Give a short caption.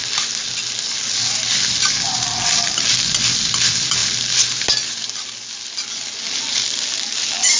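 Fried rice with Chinese sausage and egg sizzling in a hot metal pan while a metal ladle stirs and scrapes through it.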